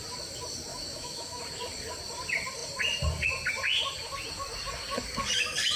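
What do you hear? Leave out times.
Birds chirping in short scattered bursts over a steady high-pitched insect drone, with an evenly pulsing call underneath.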